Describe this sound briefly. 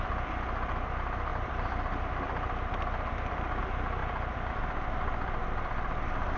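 Model train running along the layout track.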